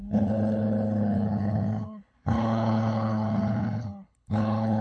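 Yellow Labrador retriever giving a happy growl: three long, low, drawn-out growls, each about one and a half to two seconds, with short breaks between. It is a contented growl while being petted, not an aggressive one.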